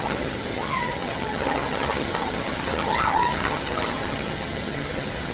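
Steady rush of a shallow rocky mountain stream flowing over stones, with a few short high-pitched cries about half a second in and again midway through.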